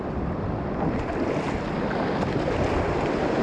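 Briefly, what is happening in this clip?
Whitewater rushing and splashing around a kayak running class II rapids, with wind buffeting the microphone and the splash of paddle strokes.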